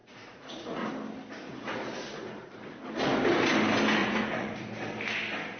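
Irregular scraping and rubbing strokes as plaster of Paris is worked by hand onto a ceiling moulding. A low steady hum joins in about halfway, during the loudest stretch.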